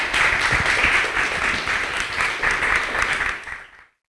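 Audience applauding, a dense patter of many hands clapping, which fades out near the end.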